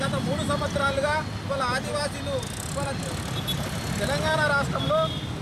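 A man speaking over a steady low rumble of street traffic.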